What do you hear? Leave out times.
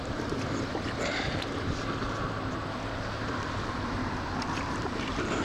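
Wind buffeting the microphone over moving river water as a wooden dugout canoe is paddled, with a few sharp knocks scattered through.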